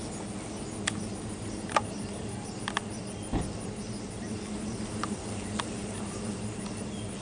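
Low buzzing of cicada killer wasps flying close around, under a steady high pulsing insect call. Several short, sharp clicks of footsteps on the gravelly asphalt path.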